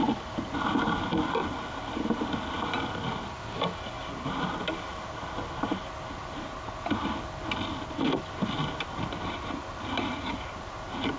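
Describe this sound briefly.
Sewer inspection camera and its push cable being fed down a drain line: irregular knocks and scrapes as it works along the pipe, over a steady hum.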